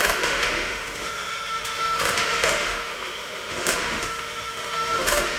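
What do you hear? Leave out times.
Electric hand mixer running with its beaters in a stainless steel bowl of dough.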